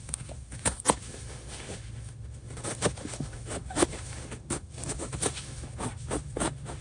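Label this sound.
knife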